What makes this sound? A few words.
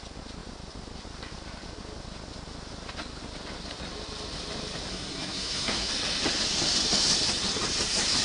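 steam train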